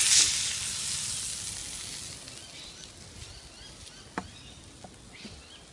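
Tilapia fillet sizzling in butter and garlic on a hotplate over a wood fire, loudest at first and fading away over the next two seconds or so. A single light knock about four seconds in.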